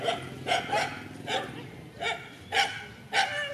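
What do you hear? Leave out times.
Dogs fighting.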